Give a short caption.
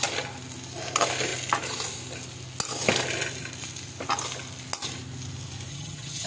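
A spatula scraping and stirring dry potato-and-cauliflower curry (aloo gobhi) around a metal kadhai.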